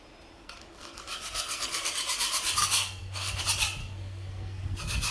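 Hacksaw cutting through PVC pipe with quick back-and-forth strokes, in three runs with short pauses between.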